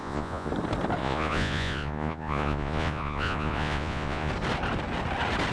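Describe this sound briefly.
Wind buffeting the microphone as a loud, uneven rumble, mixed with the rushing hiss of road traffic.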